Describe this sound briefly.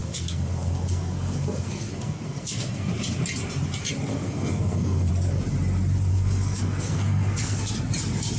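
Street-stall wok cooking.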